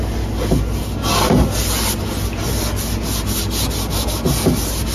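Paintbrush bristles scrubbing oxalic acid solution over the wooden bottom of a drawer in quick back-and-forth strokes, with a sharper knock about one and a half seconds in.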